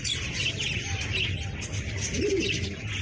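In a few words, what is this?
pigeon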